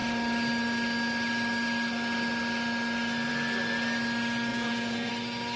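Vertical hydraulic textile baler running: its electric motor and hydraulic pump give a steady whine over a hiss as the twin rams drive the press plate down onto used clothes.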